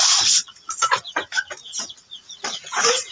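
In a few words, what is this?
garden sprayer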